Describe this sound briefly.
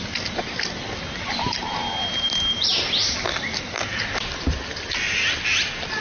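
Close-up chewing and gnawing on a fried pork spare rib: a string of short, sharp clicks and smacks from the mouth and the meat on the bone. Birds chirp and call in the background now and then.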